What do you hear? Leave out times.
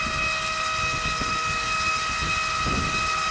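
Powered sliding door's electric drive whining steadily as the door slides shut.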